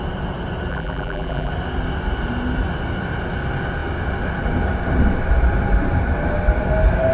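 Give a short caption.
Inside a motor car of a JR East E233-7000 series electric train accelerating away from a station: the IGBT-VVVF inverter and traction motors give a rising whine over a low rumble of wheels on rail.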